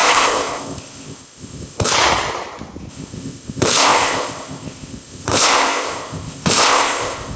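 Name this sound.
handgun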